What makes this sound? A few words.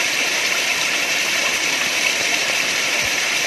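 rain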